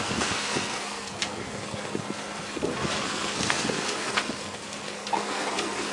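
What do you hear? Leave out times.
Sea water rushing and splashing along a boat's hull as a big dorado thrashes against it, with wind on the microphone and a steady low hum from the boat beneath.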